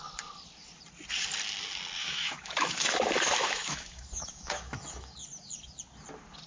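A hooked largemouth bass splashing at the surface of the water about two and a half seconds in, the loudest sound, with a couple of sharp clicks before and after. Faint high descending chirps follow near the end.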